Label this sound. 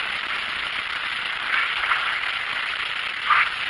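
surface grinder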